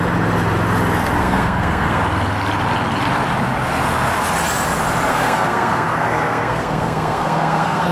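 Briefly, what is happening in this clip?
Steady road traffic on a steel truss bridge: cars driving past on the roadway right beside the pedestrian walkway.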